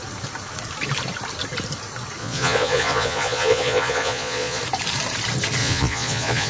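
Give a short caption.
Kitchen tap water rinsing bamboo shoots in a stainless steel sink.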